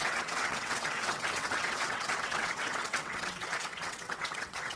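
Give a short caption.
Audience applauding.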